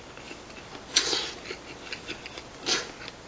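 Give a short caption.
A man eating saucy tenshinhan from a spoon: mouth sounds of slurping and chewing.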